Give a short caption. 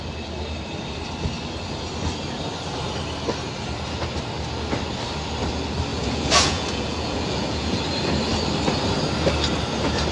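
Passenger train coaches rolling past, their wheels clicking over rail joints, growing louder throughout.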